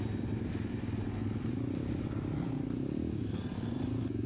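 Single-cylinder four-stroke engine of an M2R pit bike running while riding over grass, its revs rising and easing a little partway through, with the bike's parts rattling over the bumps.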